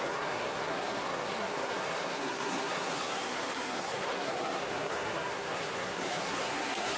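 Sea surf: a steady rush of waves breaking on a shore.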